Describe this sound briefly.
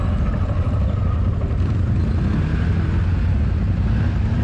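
CFMoto X8 ATV's V-twin engine running under way, heard loud from the rider's seat with a rough, noisy rumble.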